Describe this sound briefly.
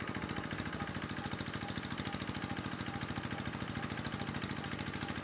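Single-cylinder diesel engine of a two-wheel hand tractor running under steady load with a rapid knocking chug as it drags a leveling sled through a muddy rice paddy.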